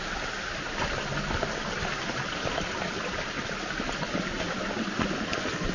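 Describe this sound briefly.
Forest stream running over rocks: a steady, even rushing hiss, with a few faint ticks.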